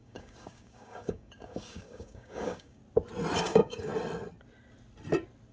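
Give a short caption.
A metal loaf pan and a glass bowl being handled on a wooden counter: scattered knocks and clinks.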